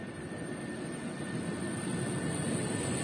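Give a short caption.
ČD class 362 electric locomotive hauling a passenger train, running in and passing close by: a steady rumble of wheels on rail that grows louder throughout.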